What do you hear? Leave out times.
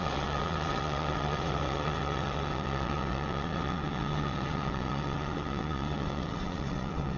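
Heavy diesel engine of a Cat D8T bulldozer running steadily under work.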